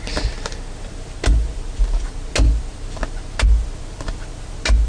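A stack of 2016 Panini Select football cards being flipped through one card at a time in the hand, each card moved to the stack with a sharp tap or snap about once a second, four times.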